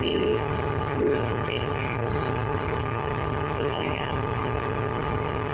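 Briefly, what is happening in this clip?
Steady electrical mains hum, a low drone with a stack of fainter steady tones above it, running under the recording. A few brief, faint vocal sounds break through.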